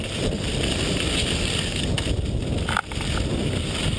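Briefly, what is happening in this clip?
Loud, steady rush of wind buffeting the camera microphone during a fast ski descent, mixed with skis scraping and hissing over the snow.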